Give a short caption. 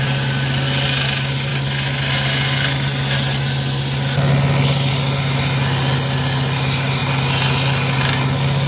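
Marker scratching on paper, faint handling and two sharp knocks.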